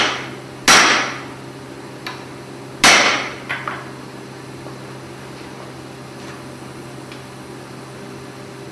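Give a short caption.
Blacksmith's hammer blows on a hot splitting chisel driven into a glowing iron axe blank on the anvil, splitting the blank to take a high-carbon steel inlay.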